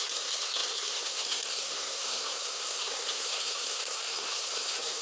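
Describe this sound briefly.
Steady outdoor hiss with scattered light clicks and rustles.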